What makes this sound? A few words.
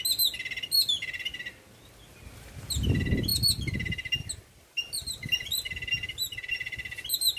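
babbler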